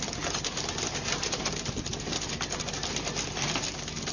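A fishing boat's engine runs with a steady low hum under a constant rush of wind and sea, dotted with small crackles and clatter.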